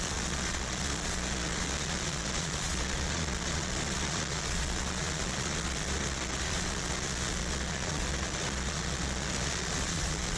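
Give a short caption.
Loud, steady rush of churning whitewater from an artificial standing surf wave pouring through its concrete channel, with a constant low rumble underneath.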